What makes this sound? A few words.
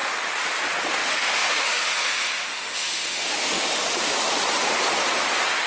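waves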